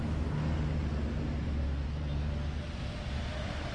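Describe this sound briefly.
Road traffic passing close by, with engine rumble and tyre noise swelling as vehicles go past.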